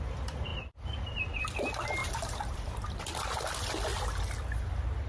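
Shallow river water running, with a hooked trout splashing at the surface as it is landed by hand, loudest about three to four seconds in.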